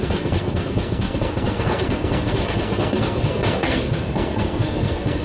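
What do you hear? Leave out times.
Jan Shatabdi Express passenger train running along the track, heard from the open door of a coach. A steady rumble of wheels on rail carries a rapid clickety-clack.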